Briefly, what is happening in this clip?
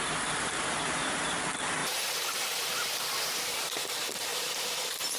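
Corn kernels sizzling under a heated steel ball, a steady hiss.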